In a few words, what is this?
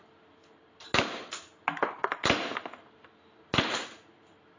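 airsoft pistol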